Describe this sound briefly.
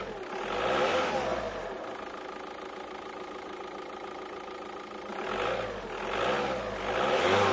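2004 SEAT Toledo's diesel engine idling and being revved.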